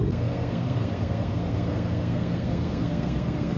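Patrol car engine running with a steady low hum, after a brief louder rumble at the very start.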